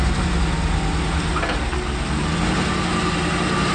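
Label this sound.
Jeep engine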